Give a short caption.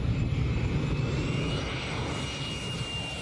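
Jet engines of a Boeing 737-300 (CFM56-3 turbofans) on low final approach, passing close overhead: a loud steady rumble with a high whine over it.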